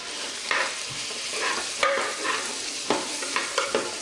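Diced apples sizzling in hot melted butter in the bowl of a Cuisinart MSC600E multicooker set to 200 °C, stirred with a spatula that scrapes and knocks against the bowl a handful of times.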